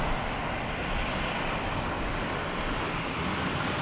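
Airliner engines running, heard as a steady, even rush of noise with no change in loudness.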